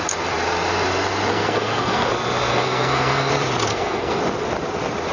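Motorcycle engine running under steady wind and road noise as the bike rides along; the low engine note rises slightly, then drops away about four seconds in. A brief click just after the start.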